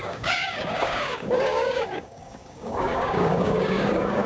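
African elephants calling loudly as reunited family members greet each other: two short calls in quick succession, then after a brief pause a long, lower call.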